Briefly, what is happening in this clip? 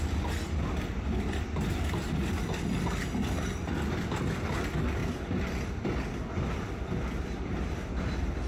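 Freight train of steel-coil wagons rolling past on the rails.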